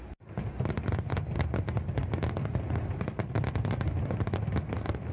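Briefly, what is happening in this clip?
Aerial fireworks in a rapid barrage: many shells bursting in quick succession with crackling over a deep rumble.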